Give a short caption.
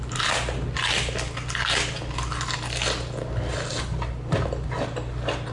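Close-miked chewing and biting of spicy shredded duck meat, with sharp crunches coming in irregular clusters.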